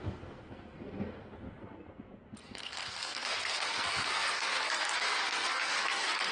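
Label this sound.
crowd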